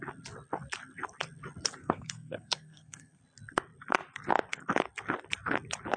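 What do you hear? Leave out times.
Close-mic biting and chewing of crunchy baked clay pieces: dense, rapid crackles and crunches throughout.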